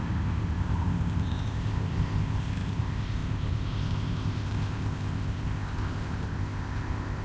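Steady rumble of passing street traffic, with a few faint short high chirps.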